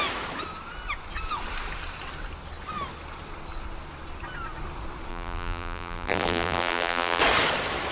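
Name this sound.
water splash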